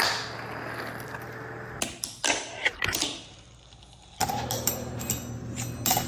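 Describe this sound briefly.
Fingerboard tricks on a stone countertop: a run of sharp clacks and taps as the small finger skateboard is popped, flipped and landed on the counter, a ledge and a rail, over a steady low hum that cuts in and out between clips.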